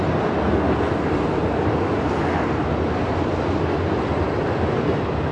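Double-stack intermodal container train's well cars rolling past, a steady rumble of steel wheels on rail.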